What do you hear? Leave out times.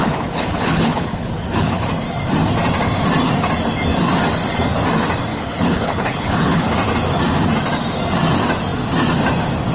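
Double-stack intermodal freight train passing close by.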